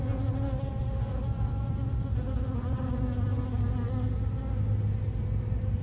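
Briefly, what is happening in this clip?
Honey bees buzzing steadily around extracted honey frames, where they are feeding on the leftover honey; a continuous, slightly wavering hum of several bees' wingbeats.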